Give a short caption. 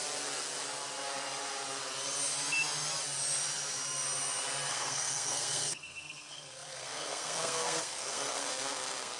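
Quadcopter's electric motors and propellers buzzing, the pitch wavering up and down as the throttle changes.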